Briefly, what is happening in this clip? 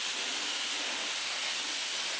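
High-pressure washer wand spraying water onto a car's paintwork: a steady hiss.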